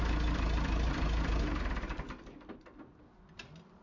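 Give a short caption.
Scattered metal clanks and knocks.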